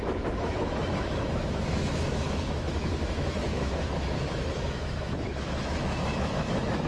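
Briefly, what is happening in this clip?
Freight cars of a long manifest freight train rolling past at close range: boxcars, covered hoppers and tank cars, with a steady, loud rumble and clatter of steel wheels on the rails.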